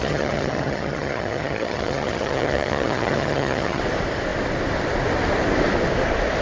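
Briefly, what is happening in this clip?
Sea waves breaking and washing over shoreline rocks, surging several times.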